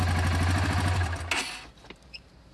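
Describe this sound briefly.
A short burst of noise.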